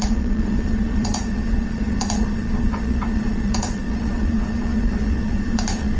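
Sharp clicks from working at a computer, about six of them spaced irregularly, over a steady low hum.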